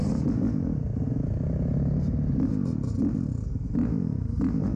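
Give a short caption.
Dirt bike engine running at low revs, with scattered light clatter.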